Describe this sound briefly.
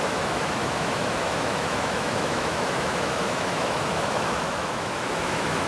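River water rushing steadily over a low weir and through a shallow, rocky bed.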